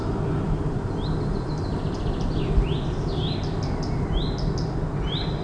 Taikos pr., Klaipėda, Lithuania - Soundscape on window